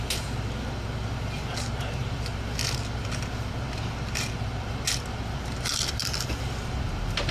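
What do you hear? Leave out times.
City bus engine and road rumble heard from inside the bus, with frequent rattling clicks from loose interior fittings.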